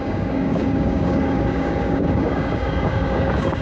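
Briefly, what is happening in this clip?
Captrain class 601 locomotive hauling container flat wagons, approaching and passing close by.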